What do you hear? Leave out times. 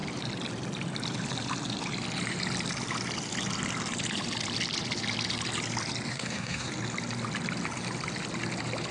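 Swimming-pool water heard with the microphone underwater: a steady trickling, rushing water noise.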